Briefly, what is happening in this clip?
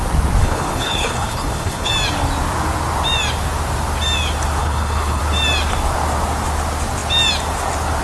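Llamas giving their alarm call at an intruding dog.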